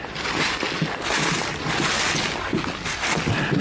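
Footsteps in dry fallen leaves and dead grass while climbing a steep bank: an uneven run of rustling, crunching steps.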